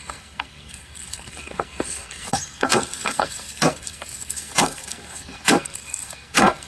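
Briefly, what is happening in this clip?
A cleaver chopping on a thick round wooden chopping board.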